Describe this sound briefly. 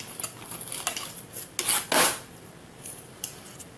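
Mostly quiet room with sparse light clicks and rustles.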